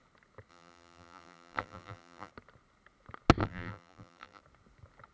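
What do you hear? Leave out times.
Raindrops tapping irregularly on the camera over a steady hiss of rain in the trees.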